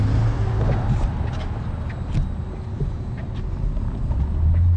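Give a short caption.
Electric scooter, camera mounted on its handlebars, being taken down concrete steps.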